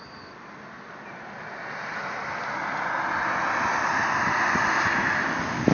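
A vehicle passing by: a swell of road noise that builds over a few seconds, is loudest about three and a half to four and a half seconds in, then eases off.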